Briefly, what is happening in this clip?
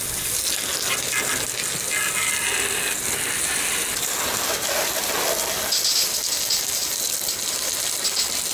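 Wind blowing across the microphone: a steady rushing noise that swells and dips in gusts.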